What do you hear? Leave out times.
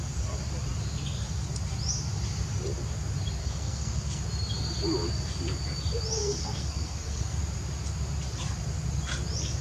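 Outdoor tree-canopy ambience: a steady low rumble under a constant high insect drone.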